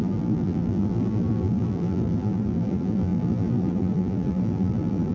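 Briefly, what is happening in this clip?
Jet airliner's engines heard from inside the passenger cabin during the takeoff roll: a loud, steady rumble.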